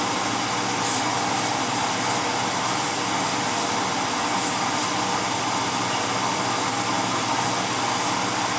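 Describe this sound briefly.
Cincinnati metal shaper running, its ram stroking back and forth through a very light finishing skin pass on steel tool squares.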